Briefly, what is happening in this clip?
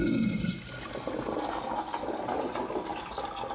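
Urinal flush valve flushing.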